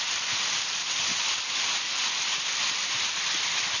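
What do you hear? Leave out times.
Heavy shower of small hailstones mixed with rain pelting a parked car and the ground: a dense, steady hiss with faint scattered knocks.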